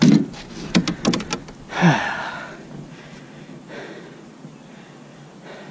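A quick run of sharp knocks and thumps in a boat, then a short rushing burst about one and a half seconds in, fading to a faint background hiss.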